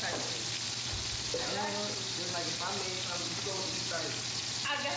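Food sizzling in a frying pan on a gas stove: a steady hiss that runs throughout, with short bursts of voices over it.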